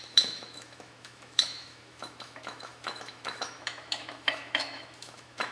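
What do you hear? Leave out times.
Irregular metallic clinks, taps and knocks of hand tools against steel suspension parts, some with a short ringing tail, as a rear leaf spring and shackles are worked into place on an old Ford axle.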